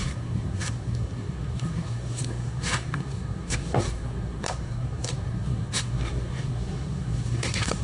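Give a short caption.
Thick coffee-coloured slime being pressed and squished by hand, giving irregular sharp pops and crackles.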